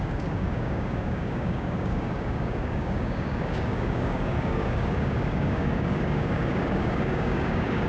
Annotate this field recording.
The Station Square at night, Sony ECM-MS907, Sony Hi-MD MZ-RH1